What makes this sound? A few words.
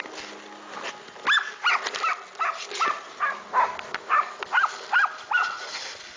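dog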